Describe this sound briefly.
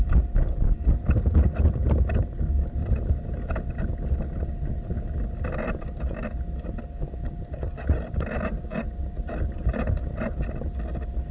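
Wheelchair rolling over paving: a low rumble with frequent knocks and rattles from bumps in the surface, plus wind on the microphone and a faint steady whine.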